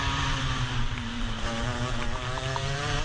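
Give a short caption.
Racing kart's engine heard from on board, its pitch dropping off into each corner and climbing again on the straights several times.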